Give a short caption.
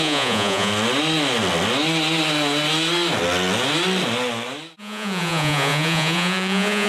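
Chainsaw cutting through a tree trunk.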